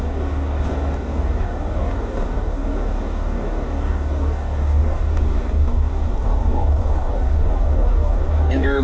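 Snowstorm wind blowing as a steady low rumble, growing louder about halfway through.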